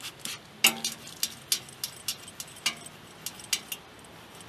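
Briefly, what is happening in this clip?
Hand-detailing sounds.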